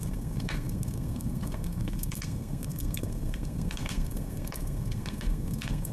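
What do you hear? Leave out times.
Birch logs burning in a fireplace: irregular crackles and sharp pops over a steady low rumble of flame.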